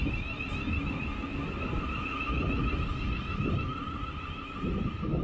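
Thameslink Class 700 electric multiple unit pulling out of the station: a steady two-tone whine over an uneven low rumble of wheels on rail, the rumble swelling now and then as the carriages go by.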